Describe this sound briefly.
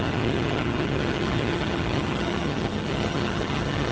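Claas Lexion 8800 combine harvester and a tractor running steadily side by side while the combine harvests wheat and unloads grain from its auger, a dense, even machine noise with a faint steady whine.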